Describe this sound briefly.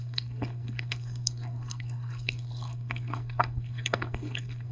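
Close-miked biting and chewing of a chocolate brownie: irregular soft bites and chewing with many small mouth clicks, over a steady low hum.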